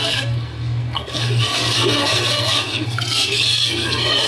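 Wire whisk stirring a thin milk and coconut-milk mixture in a large aluminium pan: uneven swishing and sloshing of the liquid, with the whisk rubbing and scraping the metal.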